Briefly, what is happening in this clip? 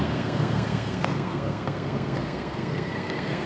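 Steady rumble of city street traffic, with a few faint clicks as clothing is patted down in a body search.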